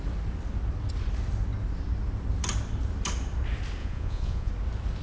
Punto Franco Nord, house, Trieste, Italy - typewriter
sounds of the typewriter, covered with sea salt, rust, lying on the raw stony floor, the only object there, on the ground floor of abandoned house number 25, Trieste old harbor ambience ...